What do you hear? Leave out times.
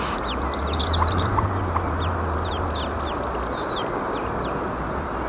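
A brood of ducklings peeping: many short, high, downward-sliding cheeps, some in quick runs, over a steady low rumble.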